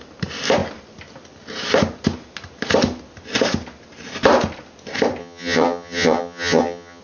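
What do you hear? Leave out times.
Chef's knife chopping garlic, onion and potato on a wooden cutting board.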